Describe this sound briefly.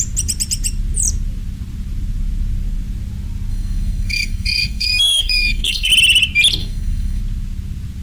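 Caged orange-headed thrush (anis merah) singing loudly in full voice, in repeated bouts of rapid whistled, warbling phrases with sweeping notes.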